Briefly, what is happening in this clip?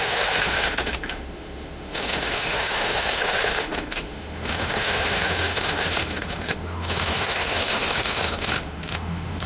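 Handfuls of uncooked rice poured into a clear plastic container.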